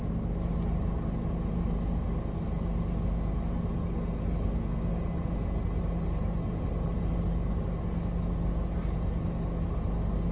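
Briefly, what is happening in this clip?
Scania N230UD double-decker bus's five-cylinder diesel idling steadily, heard from inside on the upper deck.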